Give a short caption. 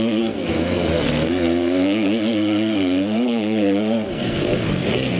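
KTM MX2 motocross bike's engine at racing speed, revving hard: the pitch climbs through each gear and drops back at every shift or roll-off, over and over.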